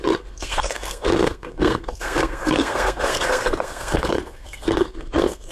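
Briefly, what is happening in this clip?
Close-miked chewing of shaved ice: dense, sharp crunches follow one another quickly throughout.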